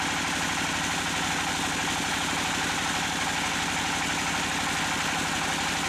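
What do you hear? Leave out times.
A large band sawmill running steadily.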